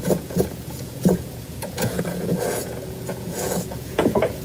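Felt-tip markers being handled and drawn with: faint rubbing and a few light plastic clicks, with a small cluster of clicks near the end.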